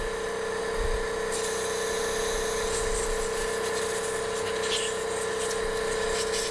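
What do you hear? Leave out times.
Spray nozzle hissing as cleaner is blasted through a carburetor body, the hiss swelling in short spurts several times over a steady hum.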